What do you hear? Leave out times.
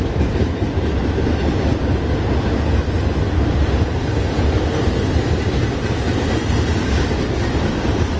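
Cars of a Norfolk Southern mixed freight train rolling past: a steady, loud rumble of steel wheels on rail with clicking over the rail joints.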